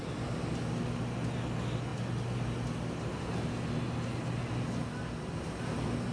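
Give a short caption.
Single-engine light propeller aircraft heard from inside the cabin in flight: a loud, steady engine-and-propeller drone with a low hum over constant rushing noise.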